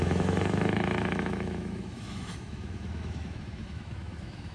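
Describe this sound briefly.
Scania V8 diesel truck pulling a loaded trailer: the engine rumbles as it approaches and slows.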